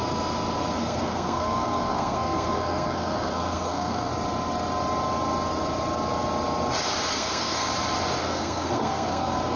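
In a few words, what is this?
train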